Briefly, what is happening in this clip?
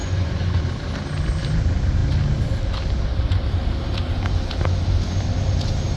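Steady low rumble of congested road traffic: car and van engines idling and creeping along in a queue close by.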